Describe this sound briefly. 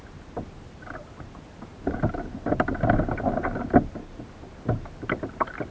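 Water slapping and splashing against a Hobie kayak's hull in uneven bursts.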